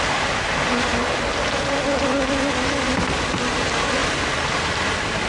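A swarm of Africanized honeybees (killer bees) buzzing as a steady, wavering hum. Two short sharp clicks come about three seconds in.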